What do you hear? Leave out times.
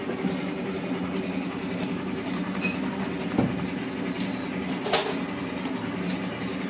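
Workshop machinery running with a steady hum, with a few sharp metal knocks scattered through it.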